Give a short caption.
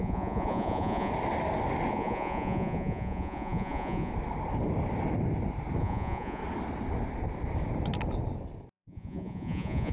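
Motorcycle engines running, with road noise and wind on the microphone.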